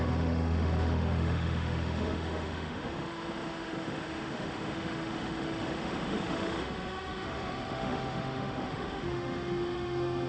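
Wind rushing past a Bixler 3 RC plane's onboard camera in flight, with the steady whine of its electric motor and propeller. The motor's pitch shifts about six and a half seconds in.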